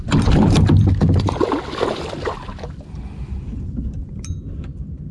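Splashing and a clatter of knocks as a small pike is handled and dropped back into the water against the side of a plastic kayak, loudest in the first two seconds, then only a few light clicks.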